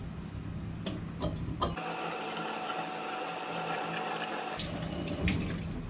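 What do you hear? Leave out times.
A steady low kitchen hum.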